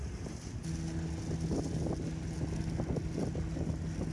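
Wind buffeting the microphone on an open boat, with a steady low motor hum coming in about a second in.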